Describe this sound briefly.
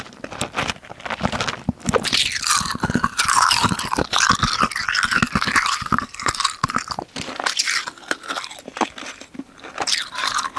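Close-miked chewing of marshmallow and sugar-bead-coated berry jelly candy, with fine, dense crunching and crackling. It comes in bouts with short quieter pauses between them.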